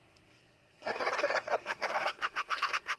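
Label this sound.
sanding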